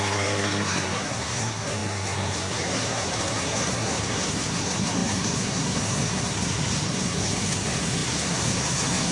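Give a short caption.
Lincoln SA-200 welder's engine running steadily.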